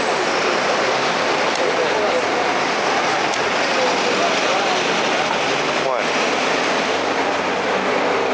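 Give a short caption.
Steady hum of city street traffic.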